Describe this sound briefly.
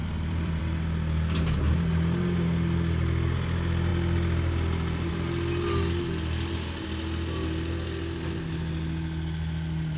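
Diesel engine of a Komatsu WA30-6E0 compact wheel loader running as the machine drives and raises its bucket.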